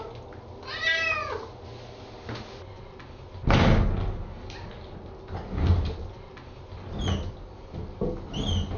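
A wet Ragdoll cat meows once, about a second in. A loud thump comes at about four seconds, and then more knocks and short squeaks as the bathroom's folding door is opened near the end.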